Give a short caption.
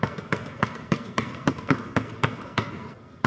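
A basketball being dribbled rapidly on a hardwood gym floor.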